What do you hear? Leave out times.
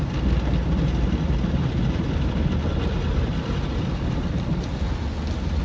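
Automatic car wash heard from inside the car's cabin.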